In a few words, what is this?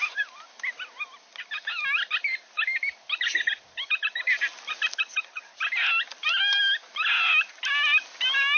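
predator call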